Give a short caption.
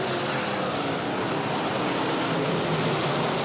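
Several IMCA Modified dirt-track race cars' V8 engines running at racing speed, their pitch rising and falling as they go through the turns.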